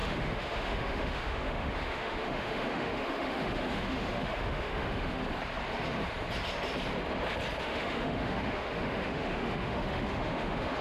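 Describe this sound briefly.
Passenger train hauled by a Canadian-built Class M4 diesel locomotive, heard from an open carriage window as it runs fast and picks up speed: a steady, loud rumble of wheels running over the rails.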